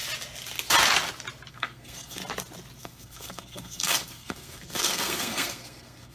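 Thin plastic wrapping crinkling and rustling in several short bursts as it is pulled off a leather handbag's handles, the loudest about half a second in.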